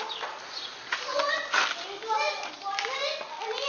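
Children's voices calling and chattering at a distance: short, high-pitched cries that come and go, starting about a second in.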